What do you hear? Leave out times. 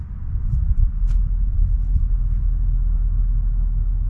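A golf club striking the ball on a short chip shot.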